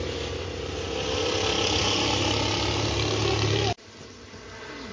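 A motor engine running steadily, growing louder, then cut off abruptly about four seconds in, leaving a quieter background hum.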